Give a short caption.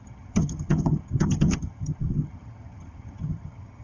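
Typing on a computer keyboard: one click.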